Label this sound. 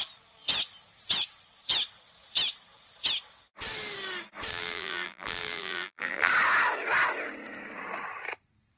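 prairie dog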